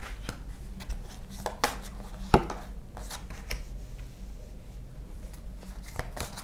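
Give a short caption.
A deck of cards being shuffled and handled: scattered soft taps, flicks and rustles of the cards, with a few sharper snaps among them.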